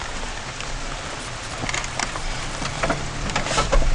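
Scattered small plastic clicks and rubbing as a hose fitting is pushed and worked onto a vehicle's EVAP purge valve, over a faint low hum.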